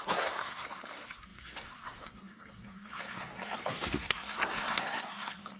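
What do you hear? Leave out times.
Hooked fish splashing at the water's surface beside a kayak as it is reeled in, in several irregular bursts.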